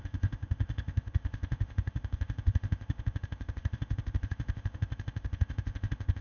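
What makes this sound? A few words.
ATV engine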